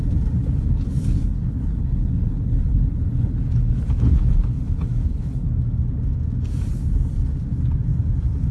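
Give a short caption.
Car driving on a narrow paved road: a steady low rumble of engine and tyres, with a few brief clicks.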